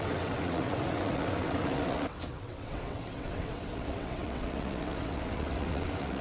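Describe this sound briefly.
Bus engine and road noise heard from inside the cabin while driving in heavy rain: a continuous low rumble under an even hiss of tyres and rain.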